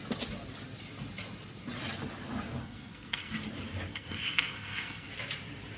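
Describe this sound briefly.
A shovel scraping and slapping through wet concrete as it is spread over a rebar roof slab.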